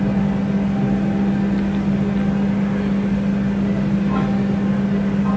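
A steady low mechanical hum, with a couple of faint brief higher sounds in the second half.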